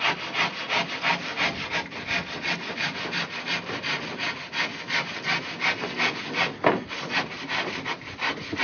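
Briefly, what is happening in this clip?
Handsaw cutting through a wooden floor plank.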